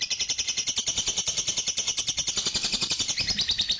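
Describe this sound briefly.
Fischer's lovebird giving a long ngekek.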